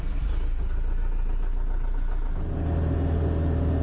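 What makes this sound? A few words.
tractor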